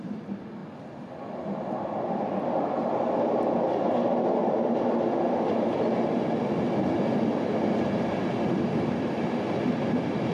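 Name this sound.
passenger train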